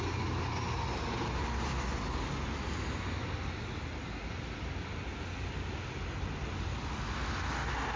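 Road traffic: a car drives past at the start, leaving a steady low rumble of passing vehicles. The noise swells again near the end as more traffic comes by.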